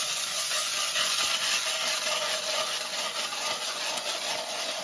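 Hand-cranked ice auger boring a hole through reservoir ice, its blades cutting and grinding the ice in a steady scraping noise.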